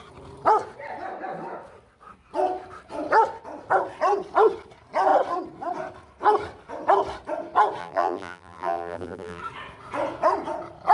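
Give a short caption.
Two Rottweilers barking at each other in quick runs of powerful barks with a couple of brief lulls: threat barking at a rival dog across a barrier.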